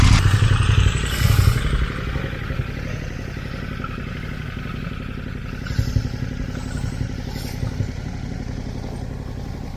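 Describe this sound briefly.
Motorcycle engine running loudly with a rapid firing pulse.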